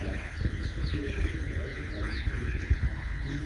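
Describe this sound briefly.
Small birds chirping.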